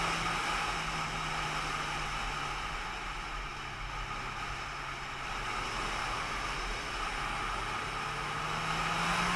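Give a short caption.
A vehicle engine on the move, its pitch stepping up and down as it shifts through gears.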